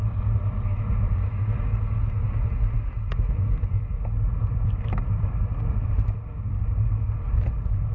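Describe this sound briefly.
Wind buffeting the microphone of a handlebar-mounted camera on a road bike at race speed, about 25 to 30 mph: a loud, steady low rumble with tyre and road hiss.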